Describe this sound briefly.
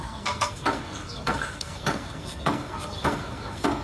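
Meat cleaver chopping small birds on a round wooden chopping block.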